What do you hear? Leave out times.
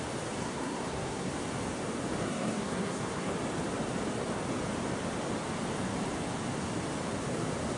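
Water cascading down the terraced concrete steps of the Fort Worth Water Gardens fountain: a loud, steady rushing.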